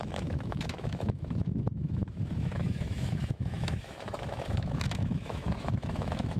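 Heavy wind buffeting the microphone of a camera carried by a fast-moving kitewing ice skater, with the hiss and scrape of skate blades on natural ice.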